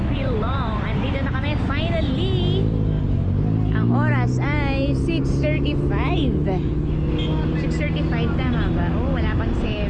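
Motorcycle engine running under way with road noise, picking up a little about two and a half seconds in and then holding a steady pitch, under a woman talking.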